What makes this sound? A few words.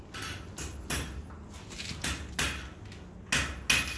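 hammer on anvil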